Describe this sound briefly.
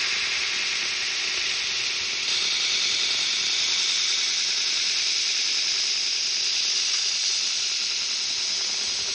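Belt sander with a 36-grit ceramic abrasive belt grinding down a Nokia 3220 mobile phone, a steady harsh hissing grind over the motor's hum.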